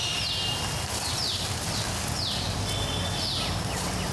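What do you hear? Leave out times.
Dry straw chaff (bhusa) rustling and pouring as cloth sacks are emptied onto a heap, a busy crackling hiss.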